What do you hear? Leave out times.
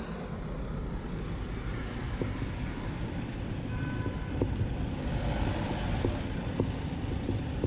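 A small flatbed truck's engine running as it drives past, over a steady low city rumble, with evenly paced footsteps on stone paving ticking through it.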